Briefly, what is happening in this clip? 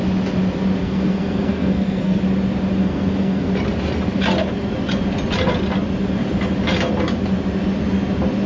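Case 580N backhoe loader's diesel engine running steadily while its hydraulics lower the stabilizers and work the backhoe boom.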